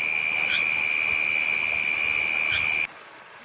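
Night insect chorus: a steady high trill with faster pulsing above it and a few short chirps, dropping suddenly to a fainter trill about three seconds in.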